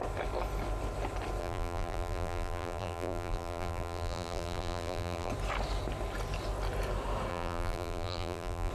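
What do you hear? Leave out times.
A person chewing grilled sausage close to the microphone with the mouth closed, in scattered small clicks and smacks over a steady low hum.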